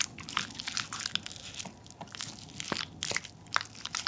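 A person chewing food close to the microphone, with dense, sharp crunchy crackles.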